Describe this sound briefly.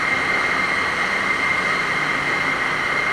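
Steady, loud din of a container ship's engine-room machinery running, with a high, steady whine on top.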